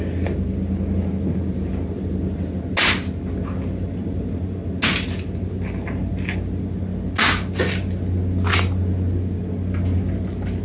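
A few separate sharp clicks and crinkles from handling foil-lined baking pans and a foam meat tray while raw hog jowl slices are laid out, over a steady low hum.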